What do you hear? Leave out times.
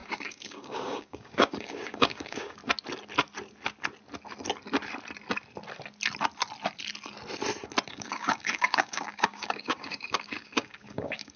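Close-miked slurping of wide, slippery glass noodles (뉴진면) and flat noodles out of malatang broth, with wet chewing, many short slurps and smacks in a steady run.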